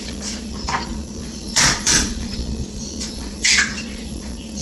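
Eggs being tapped against a bowl to crack them into pão de queijo dough: a few sharp knocks, two close together about two seconds in and a lighter one near four seconds.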